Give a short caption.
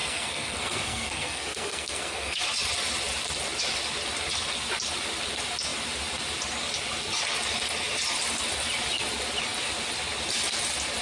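Hot oil sizzling and crackling as battered ridge gourd fritters (janhi pakudi) deep-fry in a metal kadai. It starts suddenly as the first fritter goes in.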